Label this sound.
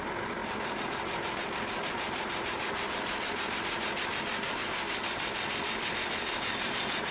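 grinder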